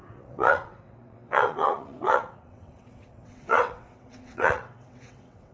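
Small dog barking in six short barks, one about half a second in, three in quick succession around one and a half seconds in, then two more spaced a second apart: alert barking at a noise she has heard.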